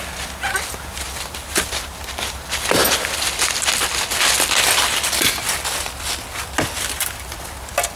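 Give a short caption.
An axe splitting a seasoned red oak log into firewood: about ten sharp chopping strikes at uneven intervals.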